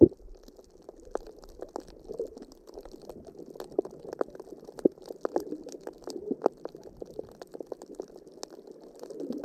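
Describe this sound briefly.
Muffled underwater sound picked up by a submerged camera: a steady low wash of moving water, with scattered faint clicks and a few sharp knocks.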